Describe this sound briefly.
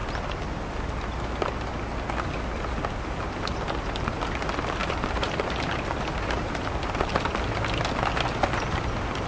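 Steady rain pattering on a surface.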